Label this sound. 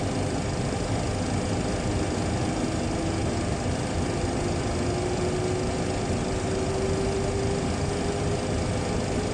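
jet engine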